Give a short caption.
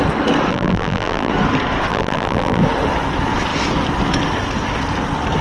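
Specialized Rockhopper mountain bike being ridden along a dirt trail: steady tyre and drivetrain noise with scattered sharp rattles and knocks over bumps, and wind buffeting the microphone.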